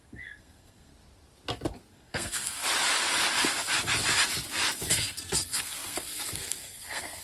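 Hands handling and folding the thick vinyl and stabilised lining of a tote bag's seam corner: soft rustling and scraping of the materials rubbing together. It starts suddenly a little over two seconds in, after a near-quiet opening with a couple of faint clicks.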